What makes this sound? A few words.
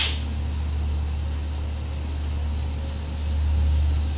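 elevator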